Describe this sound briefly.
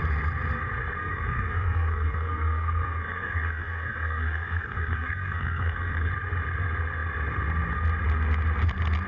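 Steady low rumble of a moving vehicle, heard from a camera mounted on it, swelling and easing slightly in loudness as it goes.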